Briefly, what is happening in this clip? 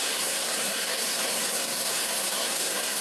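Water jets hissing over a model car inside the plastic enclosure of a miniature car-wash station, with the steady hum of its small electric pump.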